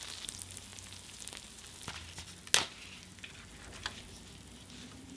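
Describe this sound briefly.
Sliced meat sizzling on the hot nonstick plates of a Black+Decker 3-in-1 sandwich maker.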